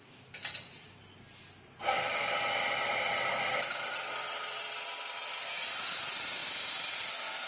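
Abrasive cut-off chop saw grinding through a metal tube. After a few light clicks, the spinning abrasive wheel bites into the metal about one and a half seconds in with a sudden loud, steady grinding screech that lasts about six seconds and grows brighter as the cut deepens, then cuts off at the very end.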